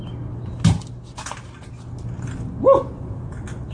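A knife blade chopping down through a full aluminum drink can: one sharp crack of the impact a little under a second in, followed by a few fainter spatters as the liquid sprays out. A short cry comes about three seconds in.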